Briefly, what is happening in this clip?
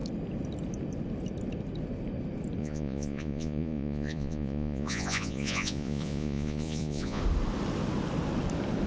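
A hand sloshing and splashing in shallow seawater over sand and seagrass.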